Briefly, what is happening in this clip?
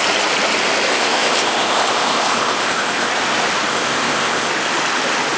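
Spring-fed creek flowing strongly, a steady rushing wash of water.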